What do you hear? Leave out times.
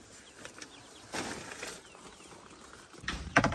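Chickens cheeping with short high calls.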